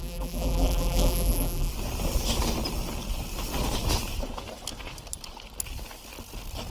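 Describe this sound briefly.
Mountain bike riding downhill on a dirt trail covered in dry leaves: tyre noise over dirt and leaves with the bike rattling and clicking over bumps.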